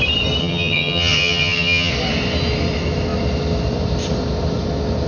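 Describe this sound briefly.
Class 456 third-rail electric multiple unit drawing slowly into the platform.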